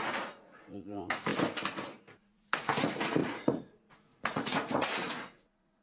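An epoxy granite test bar snapping under load, then the pull rod and spring scale dropping and clattering, on and off. The sound comes as five separate bursts, each starting with a sharp crack and rattling for about a second, with short gaps between.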